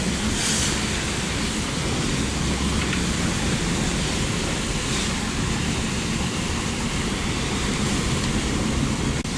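Steady rush of wind and road noise from a moving car, heard from inside the cabin, with a brief break near the end.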